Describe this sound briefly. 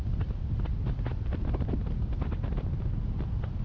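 Wind buffeting the microphone of a GoPro MAX mounted on the outside of a moving car, a loud steady rumble, with a scatter of sharp taps from raindrops striking the camera.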